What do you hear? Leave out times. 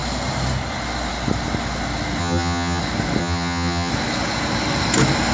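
Shigaraki Kohgen Railway SKR312 diesel railcar pulling away from the station.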